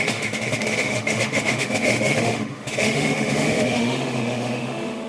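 Car engine revving and running hard, with a short drop about two and a half seconds in, then trailing off near the end.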